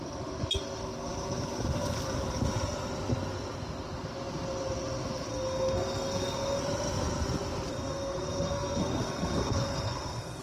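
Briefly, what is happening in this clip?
A motor vehicle driving along, with a steady engine drone and road noise and a few sharp clicks scattered through it.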